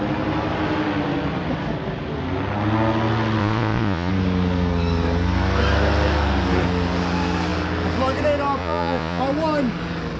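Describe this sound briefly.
Engine drone of a powered paraglider (paramotor) flying overhead, its pitch slowly rising and falling.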